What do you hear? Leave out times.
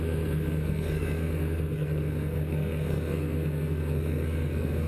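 Snowmobile engine running steadily at cruising speed.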